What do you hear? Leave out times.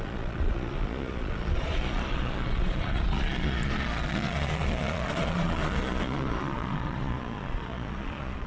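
City street traffic.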